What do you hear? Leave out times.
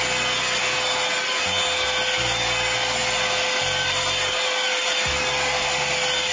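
Revlon One-Step hair dryer brush running on its high setting: a steady blowing hiss with a constant hum, as the brush is pulled through a section of damp hair.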